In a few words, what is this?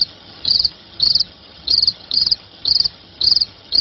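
cricket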